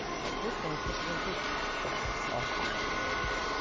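Electric stand mixer running steadily, beating egg yolks and sugar, a constant motor whirr with a faint whine.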